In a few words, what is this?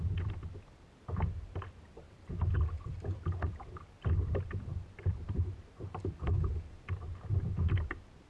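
water lapping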